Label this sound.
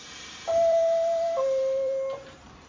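door chime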